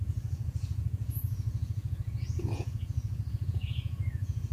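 A steady low fluttering rumble, with a few short high bird chirps over it.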